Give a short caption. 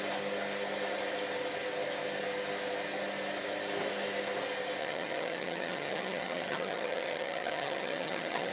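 Hotpoint First Edition HV5L125 washing machine running, with water rushing through it over a steady hum.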